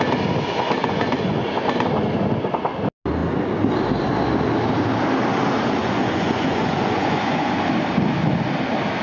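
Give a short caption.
Passing trains.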